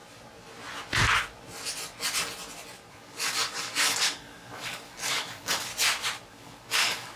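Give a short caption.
Paintbrush working acrylic paint onto a large stretched canvas in a series of short brush strokes.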